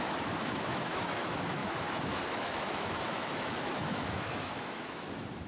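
Wind blowing through the trees and scrub: a steady rushing hiss that swells in the first second and fades out near the end.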